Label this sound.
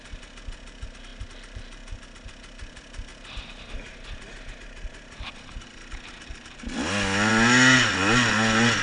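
motorcycle engine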